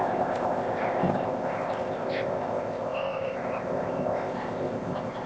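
A steady engine drone with many evenly spaced overtones, easing off slightly over the seconds.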